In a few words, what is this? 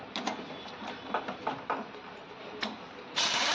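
impact wrench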